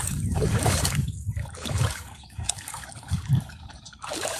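Small waves lapping at a sandy river shore, with an uneven rumble of wind on the microphone.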